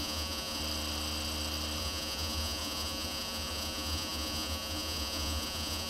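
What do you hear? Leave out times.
Steady low electrical hum with a faint hiss and a few fainter steady tones above it.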